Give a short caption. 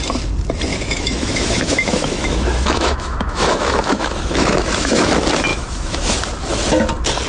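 Rubbish being handled and bagged: a plastic bin bag rustling, and drink cans and glass bottles clinking and clattering in a long, irregular run of knocks.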